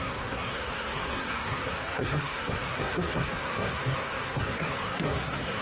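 Loose wooden boards knocking against the wooden slats of a bed frame as they are pressed and shifted into place: a handful of light wooden knocks from about two and a half seconds in, the loudest near the end. A steady low hum runs underneath.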